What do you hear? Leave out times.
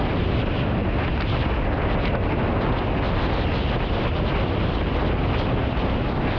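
Strong wind buffeting the microphone of a camera on a windsurfing rig sailing at speed, over a steady rush of water and chop against the board.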